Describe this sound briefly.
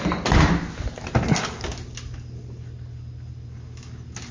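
Refrigerator door and pull-out freezer drawer handled by hand.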